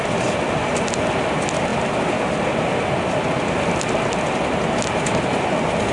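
Steady running noise inside a moving vehicle, with light ticks and rattles now and then.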